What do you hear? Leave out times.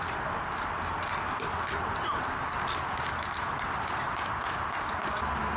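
Voices shouting and calling out across a baseball field.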